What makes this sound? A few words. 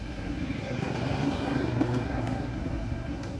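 vehicle engine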